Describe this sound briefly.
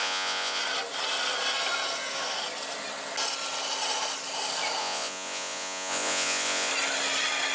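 Bandsaw blade cutting a curve through a pine board, a continuous rough rasping that dips quieter a few times.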